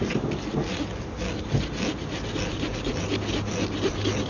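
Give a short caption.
Pumpkins being sawn open with small carving knives: quick, irregular rasping strokes as the blades cut through the rind around the lids.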